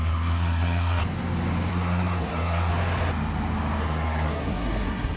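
Mercedes-Benz Unimog U1600's six-cylinder diesel engine running steadily as the truck drives, a strong low engine note under a broad rushing noise. The sound changes abruptly twice, where shots are cut together.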